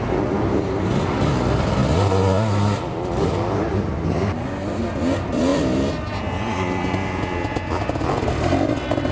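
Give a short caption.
Sidecar motocross outfits' engines revving up and down as they race over the dirt track.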